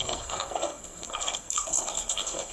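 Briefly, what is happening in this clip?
Crunchy snack mix of peanuts, corn, green peas and crackers is poured from a plastic bag onto a plate with a brief rattling hiss.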